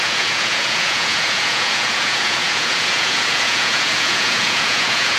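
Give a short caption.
HO scale model freight cars rolling along the track.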